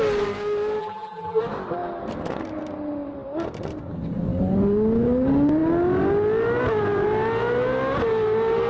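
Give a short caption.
Ferrari 458 Italia's 4.5-litre V8 through a catless, valved aftermarket exhaust, accelerating hard: the pitch climbs and drops sharply at several upshifts.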